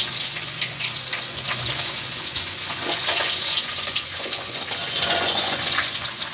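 Chopped gourd pieces landing in hot oil with mustard seeds in an aluminium pot, setting off a steady sizzling hiss that starts suddenly, with scattered small pops and clicks as more pieces go in.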